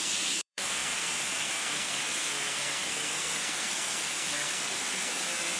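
Waterfall close by: a steady, loud rush of falling water, with a split-second gap of silence under a second in.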